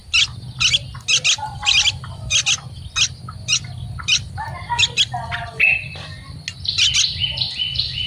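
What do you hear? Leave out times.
Yellow-vented bulbul nestlings begging for food.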